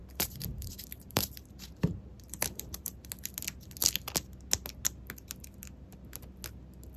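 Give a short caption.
Crinkly plastic lollipop wrappers being peeled and torn off the candy balls by hand.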